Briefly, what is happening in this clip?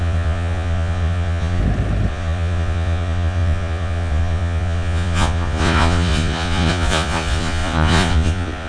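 Doosan DX55 mini excavator's diesel engine running steadily as it drives up steel ramps onto a flatbed truck, with repeated clanks and knocks of its tracks on the ramps and bed.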